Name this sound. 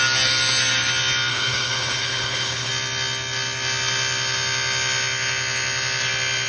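table saw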